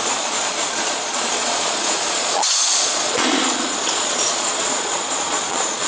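A TaylorMade Burner driver swung and striking a teed golf ball about two and a half seconds in, a loud sudden crack, followed under a second later by a second sharp, short crack, over a steady background rumble and hiss.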